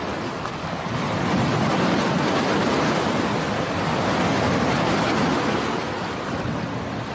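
Ocean waves washing in and ebbing, swelling twice in slow surges.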